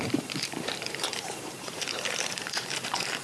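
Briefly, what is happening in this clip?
Plastic ice cream bar wrapper crinkling as it is torn open, a dense run of small crackles.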